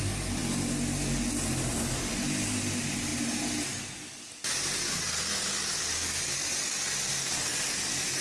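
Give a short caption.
Electric rotary polisher running with a polishing pad on a glass railing panel, a steady motor whine with the pad scrubbing compound across the glass.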